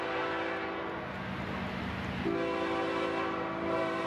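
Air horn of an approaching CN diesel freight locomotive. It sounds a long chord that breaks off about a second in, then sounds again about two and a half seconds in and is held, over a low rumble.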